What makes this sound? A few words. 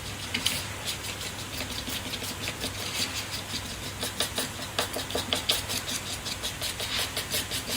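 stirring rod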